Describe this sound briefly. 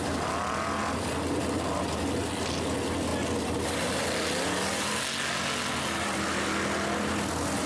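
Mega mud truck engine racing hard through a mud pit, running loud and steady.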